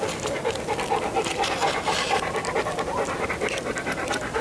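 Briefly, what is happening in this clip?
Knife and fork cutting into the baked skin of a whole oven-roasted sturgeon on a platter: crackly, rasping strokes with sharp clicks of metal.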